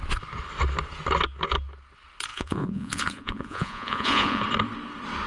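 Close handling noise on a small action camera as it is fitted in place: a quick run of sharp clicks, knocks and rubbing over a low rumble, easing off near the end.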